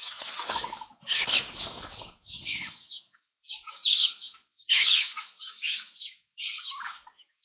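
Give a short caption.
A flock of European starlings and other feeder birds chirping and calling in short, overlapping bursts.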